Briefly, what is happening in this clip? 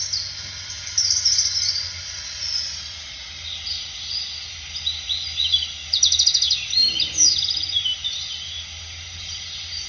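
Many small birds chirping.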